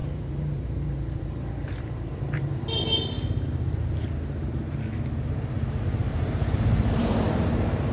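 A motor vehicle's engine running steadily, with a short horn toot about three seconds in.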